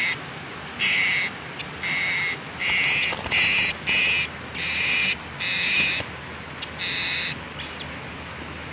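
Blue-crowned hanging parrots calling: harsh, high, hissy notes about half a second long, repeated roughly once a second, with short thin chirps in between.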